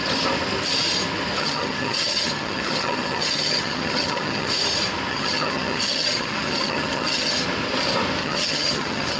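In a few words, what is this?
meat slicer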